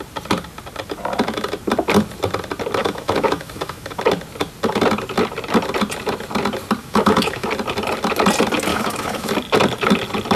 Sound effects > Objects / House appliances
This is oddly soothing.